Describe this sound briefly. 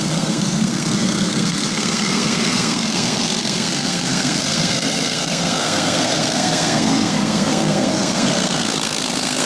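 A pack of dirt-track racing karts with stock Briggs & Stratton Animal single-cylinder engines, running hard around the oval.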